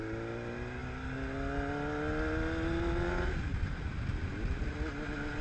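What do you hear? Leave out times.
Sport motorcycle engine accelerating hard.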